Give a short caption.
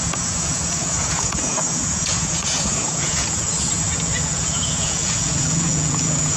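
Insect chorus buzzing steadily at a high pitch, with a few faint clicks.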